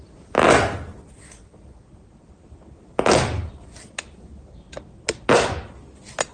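Edge of a small palette knife scratching lines into wet oil paint on a stretched canvas: three short scratches, with a few light ticks of the blade against the canvas between them.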